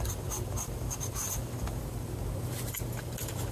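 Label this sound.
fountain pen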